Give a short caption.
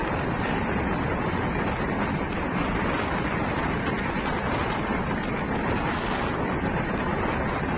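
Wind buffeting a microphone held out of the window of a moving Indian Railways passenger coach, over the steady running noise of the train at speed on the track.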